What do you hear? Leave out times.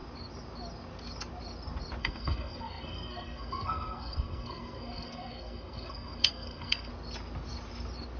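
Insects chirping in a steady, evenly pulsed high trill throughout.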